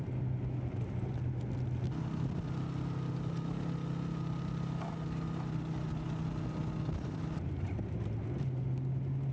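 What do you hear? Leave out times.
A car engine heard from inside the cabin while driving over snow, running steadily.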